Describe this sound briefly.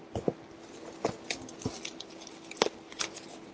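Scattered light clicks and taps of small plastic action figures and their parts being handled and sorted, over a steady low hum.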